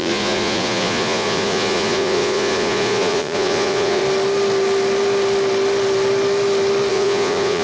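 Brake test stand running with its wheel spinning: a loud machine hum that rises in pitch over the first few seconds and then holds steady, over a dense rushing noise.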